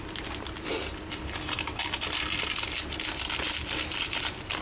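Sachet of powdered miso soup base crinkling and rustling as it is handled and shaken out over a pot of instant ramen noodles, a rapid run of short crackles.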